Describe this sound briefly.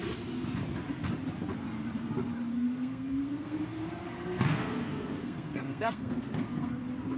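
Formula 1 car engines heard from afar, their pitch climbing again and again as they accelerate, dropping back at each gear change.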